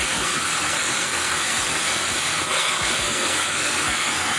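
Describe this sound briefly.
Homemade table saw, a 7-inch blade driven by a salvaged jet-pump motor, ripping a thick mahogany board lengthwise: a loud, steady sawing sound with the motor under load. The blade is dull, so the cut goes somewhat slowly.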